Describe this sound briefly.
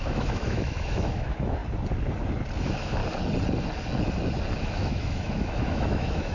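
Mountain bike riding fast over a dirt forest trail: steady tyre rumble with irregular rattles and knocks from the bike over roots and bumps, and wind buffeting the chest-mounted camera's microphone.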